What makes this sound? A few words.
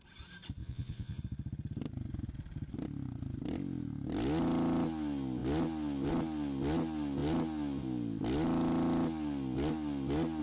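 dirt bike engine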